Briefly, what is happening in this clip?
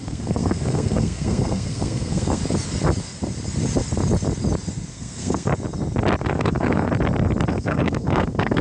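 Great Western Railway Class 800 Hitachi train running along the track, its rumble mixed with heavy wind buffeting on the microphone.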